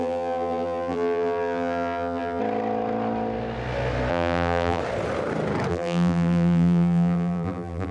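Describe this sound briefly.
Ford Fiesta WRC rally car's turbocharged four-cylinder engine revving hard through the gears, its pitch climbing and dropping again and again on shifts and lifts. The car is suffering an engine problem.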